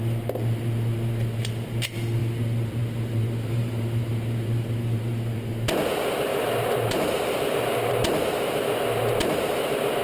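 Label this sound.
pistol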